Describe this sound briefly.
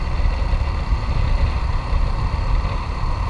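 Motorcycle engine running steadily while riding, with a constant low rumble.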